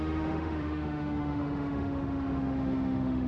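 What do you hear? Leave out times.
Aprilia Tuono V4's V4 engine running hard on track, its pitch rising and falling slowly, with wind rushing over the microphone.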